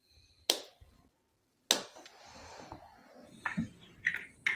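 Sharp snips of side-cutting pliers trimming plastic cable ties, three clicks about a second and a quarter apart, followed near the end by several lighter plastic clicks and taps.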